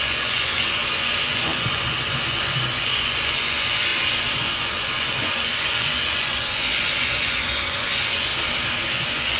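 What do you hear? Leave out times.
Steady watery hiss of a sink full of soap suds as a sponge is squeezed and swished through the water.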